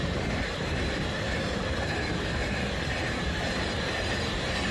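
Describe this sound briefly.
Freight train passing close by.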